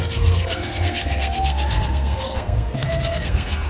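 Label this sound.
brush scrubbing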